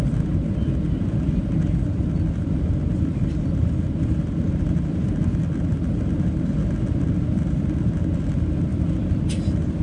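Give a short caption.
Steady low rumble of a Boeing 737-700's CFM56 jet engines and rushing airflow, heard inside the passenger cabin during the climb after takeoff.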